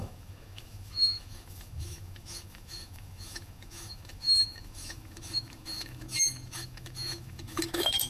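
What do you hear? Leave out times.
Small metal hose fittings clinking as they are handled and set down.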